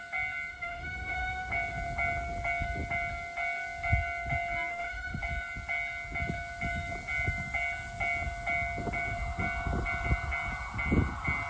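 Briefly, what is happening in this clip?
A railway warning bell rings in a steady, fast repeating pattern while gusts of wind buffet the microphone.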